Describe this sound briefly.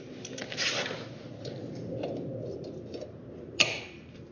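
Hand-tool handling while fitting a cotter pin to a motorcycle foot peg mount: channel-lock pliers picked up and worked.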